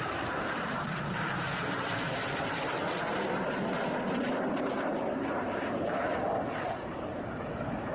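Jet noise from a BAE Hawk T1 and its single Rolls-Royce Turbomeca Adour turbofan flying a display pass. It is a loud, steady rush of noise whose tone slowly sweeps as the jet climbs and banks, with a brief dip in level about three-quarters of the way through.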